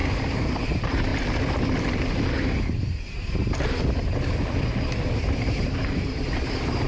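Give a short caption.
Wind buffeting the microphone, with the rumble of mountain bike tyres rolling fast over loose dirt and gravel; a few brief lulls.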